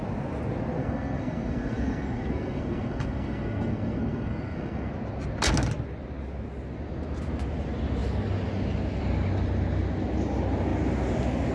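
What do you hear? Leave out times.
Chevrolet El Camino engine idling steadily.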